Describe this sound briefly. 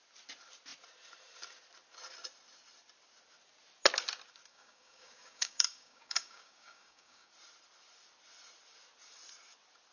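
Hands handling a plastic oil filter housing cap clamped in a vise: light rubbing and scraping with small sharp clicks.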